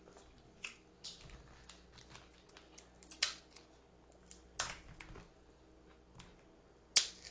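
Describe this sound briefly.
Eating crab legs: irregular sharp cracks and clicks from the shells, with wet mouth smacking and chewing. Three snaps stand out louder than the rest.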